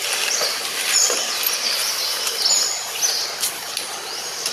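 Outdoor woodland ambience: a steady hiss with high-pitched chirping calls that rise and fall and repeat every second or so. A sharp click comes about four seconds in.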